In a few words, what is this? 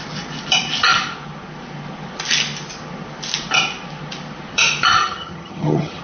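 cutlery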